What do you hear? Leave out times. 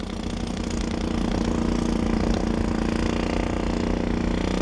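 Jackhammer breaking out the top brick courses of a masonry chimney, running in bursts.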